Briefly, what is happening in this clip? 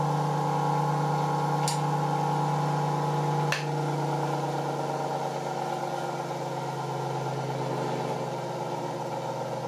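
Einhell bench grinder running with its freshly balanced abrasive discs, a steady motor hum.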